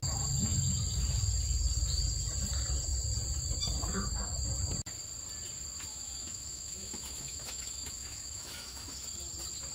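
Insects chirring steadily in two high, even tones. A low rumble underneath stops abruptly about halfway through.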